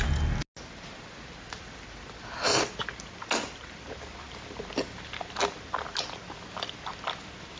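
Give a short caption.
Close-miked eating sounds: wet chewing and biting of braised pork and rice, with many small mouth clicks and smacks and a few short, louder rushes of noise.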